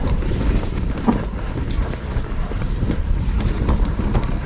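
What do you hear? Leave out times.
Mountain bike descending a dirt forest singletrack at speed.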